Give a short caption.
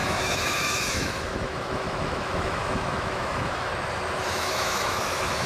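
McDonnell Douglas MD-11F trijet freighter's jet engines running at low taxi power as the aircraft rolls slowly along the runway: a steady jet whine over rumble.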